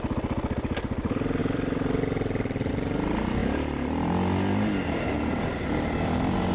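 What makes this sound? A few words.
motorcycle engine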